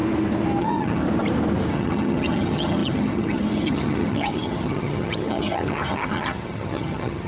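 Baby macaque crying: a string of about six shrill, high-pitched screams between about 1.2 and 6.3 s in, each rising and falling back, the distress cries of an infant monkey.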